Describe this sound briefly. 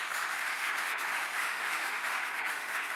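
Audience applauding.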